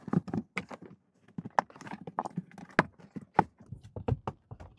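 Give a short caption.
Carpeted footwell trim panel in a Tesla Model Y being pried off with a plastic trim tool: a dense run of sharp clicks, snaps and scrapes from the tool and the panel's clips.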